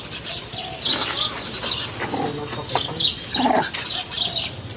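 Small birds chirping repeatedly, quick short high chirps, with a few faint indistinct lower sounds.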